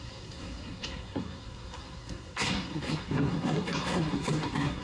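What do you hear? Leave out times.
Chisel scraping old glazing putty out of a wooden window sash.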